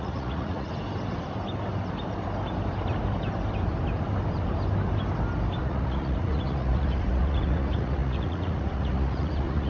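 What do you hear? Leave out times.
Reed-bed ambience.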